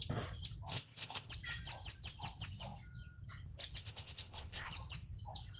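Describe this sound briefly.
Velvet-fronted nuthatch calling.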